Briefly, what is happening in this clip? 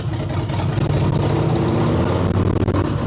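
Custom chopper motorcycle engine running, a deep steady exhaust note as the bike pulls away.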